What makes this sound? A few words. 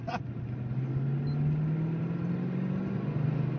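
car engine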